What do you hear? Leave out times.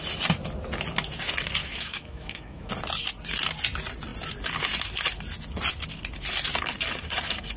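Crisp paper banknotes crinkling and rustling in the hands as they are unrolled, flattened and counted, a continuous irregular crackle.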